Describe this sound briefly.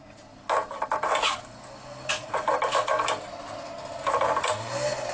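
Wooden spatula scraping and knocking against an aluminium wok while fried noodles are served out into a glass bowl: a string of short, irregular clatters, each with a brief metallic ring.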